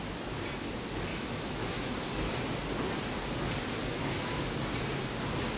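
Cold heading machines (bolt headers) running on a factory floor: a dense, steady mechanical din with faint regular knocks and a thin, high steady whine.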